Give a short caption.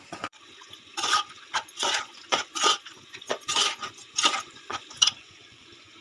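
A perforated metal skimmer ladle scraping and clinking irregularly against the sides and bottom of a metal pot while thick, wet chicken masala is stirred.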